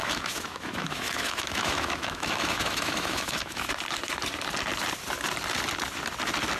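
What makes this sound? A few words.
plastic bag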